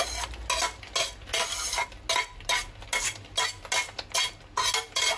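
A metal spoon stirring cooked bow-tie pasta with turkey and mushrooms in a stainless steel pot, knocking and scraping against the pot about twice a second, with the soft wet squish of the food between the strokes.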